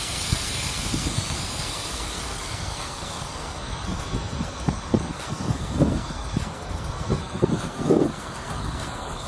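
Small quadcopter drone's propellers buzzing as it flies overhead, a steady hiss with a faint wavering whine. Gusts of wind rumble on the microphone in the second half.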